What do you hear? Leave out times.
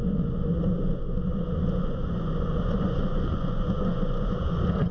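Eliminator 31 XO Speedster powerboat running flat out at about 60 to 70 mph: a steady engine drone mixed with the rush of water and wind over the hull.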